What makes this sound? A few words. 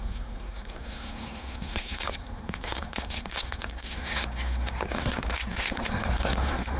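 rustling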